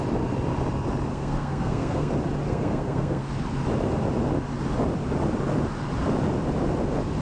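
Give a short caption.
Honda CB650R's stock inline-four engine and exhaust running steadily while riding at road speed, with wind rushing over the microphone.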